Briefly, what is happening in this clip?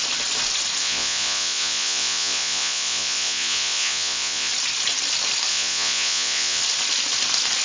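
Chunks of cornmeal-battered crappie deep-frying in grease heated almost to smoking: a steady, even sizzle.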